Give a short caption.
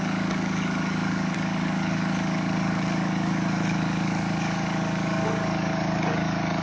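Engine of a ride-on weed-cleaning machine for paving-stone joints running at a steady, even speed while its rotating tine head works weeds out from between the pavers.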